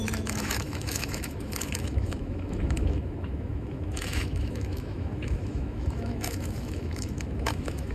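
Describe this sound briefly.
Paper food wrapper crinkling in the hand, with scattered crackles and crunches, over a steady low rumble.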